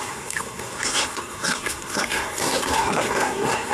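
Close-miked eating by hand: wet chewing and lip-smacking of pork curry and rice, with fingers squishing rice in the bowl. It comes as a string of irregular short clicks and smacks, loudest about three seconds in.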